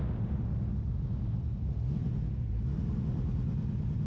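Drag-race cars' engines running loudly: a steady low drone whose pitch wavers slightly.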